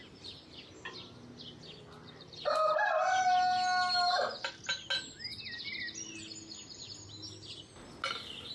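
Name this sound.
rooster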